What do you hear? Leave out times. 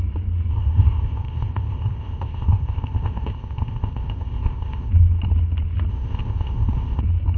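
Mountain bike rolling over a dirt forest trail, heard through a mounted action camera: a steady low rumble of trail vibration and wind on the microphone, with scattered small rattles and clicks from the bike.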